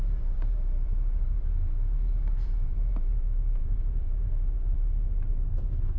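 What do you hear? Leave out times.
Steady low rumble inside a double-decker bus, engine and road noise, with a few faint clicks.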